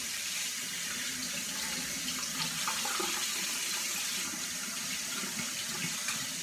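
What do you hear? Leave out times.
Kitchen sink faucet running with hands being rinsed under it.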